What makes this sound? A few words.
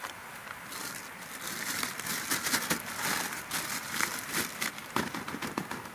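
rustling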